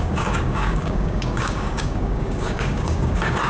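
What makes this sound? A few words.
knife chopping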